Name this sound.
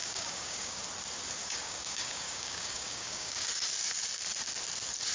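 hiss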